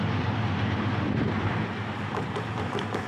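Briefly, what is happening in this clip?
Norfolk Southern GE AC44C6M diesel locomotive approaching, its low rumble slowly growing louder.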